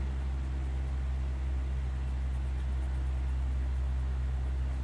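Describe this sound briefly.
A steady low mechanical hum, even throughout, with faint scratching of a colored pencil shading paper.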